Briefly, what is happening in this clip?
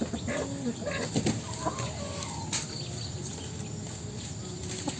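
Chickens, hens and roosters, clucking as they feed, with many short sharp taps of beaks pecking at the ground.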